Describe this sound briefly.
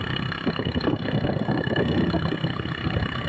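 A vehicle engine running steadily, with a constant hum and a faint steady whine over it.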